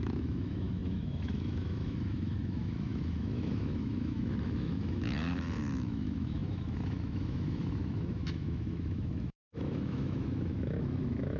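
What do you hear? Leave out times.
Off-road trail motorcycle engines running and revving steadily, their pitch rising and falling.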